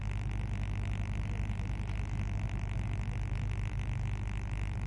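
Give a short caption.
Steady low rumble of a TCDD locomotive-hauled regional train, heard from on board, even and unbroken throughout.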